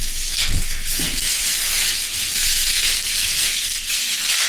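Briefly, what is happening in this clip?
Plastic shrink wrap crinkling and crackling as it is pulled and torn off a board game box.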